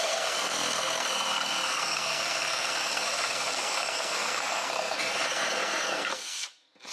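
Cordless drill running under load as it drills out a bolt hole in a truck's rocker sheet metal, enlarging an undersized, uneven factory hole. One long run of about six and a half seconds, with the pitch sagging briefly near its end, then a short stop and the drill starts again.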